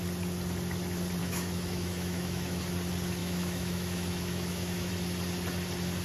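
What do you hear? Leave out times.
Tomato paste frying in hot oil with onion and spice paste.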